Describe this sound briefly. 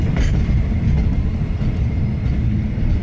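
Container freight train wagons rolling past at close range: a steady heavy rumble from the wheels on the rails, with a few sharp clacks as wheels cross rail joints.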